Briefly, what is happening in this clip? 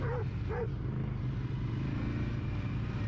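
ATV engine running steadily under way.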